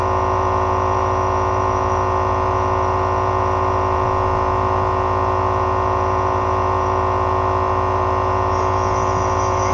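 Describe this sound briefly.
Nebulizer air compressor running through a breathing treatment, a steady, unchanging electric hum made of many tones.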